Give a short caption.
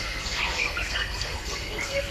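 Many small birds chirping at once: a dense chorus of overlapping high chirps.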